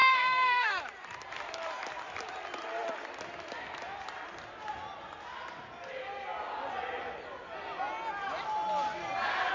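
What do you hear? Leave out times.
Basketball game noise in a gym: a ball bouncing on the hardwood with players' and spectators' voices.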